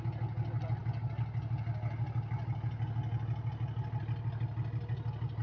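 A river ferry's diesel engine running steadily, giving a low, even throb.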